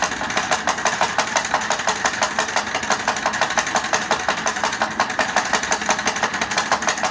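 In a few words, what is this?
chair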